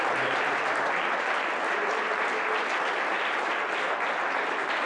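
Audience applauding steadily, a dense patter of many hands clapping that eases slightly toward the end.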